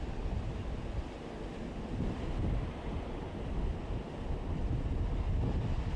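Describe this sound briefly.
Wind buffeting the microphone, a low rumbling rush that swells and fades, over moving water.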